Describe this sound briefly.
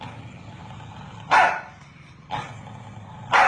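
Corgis barking at each other.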